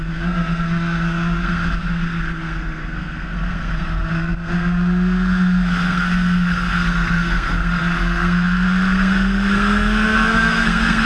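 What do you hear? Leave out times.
Honda CBR600RR's inline-four engine running under way as the motorcycle cruises.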